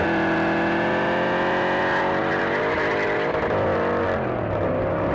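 2015 Dodge Challenger SRT Hellcat's supercharged 6.2-litre Hemi V8 held at high revs during a smoky burnout, rising slightly at first; the revs drop off about four seconds in.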